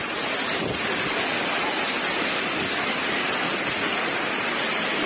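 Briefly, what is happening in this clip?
Heavy hailstorm: a dense, steady roar of hail and wind pouring down outside open entrance doors.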